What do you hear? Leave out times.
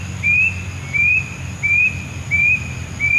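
A wild kedasi cuckoo calling.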